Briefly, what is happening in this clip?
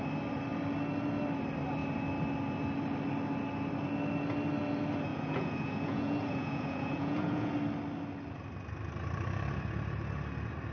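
Diesel engines of a tractor and a backhoe loader running steadily.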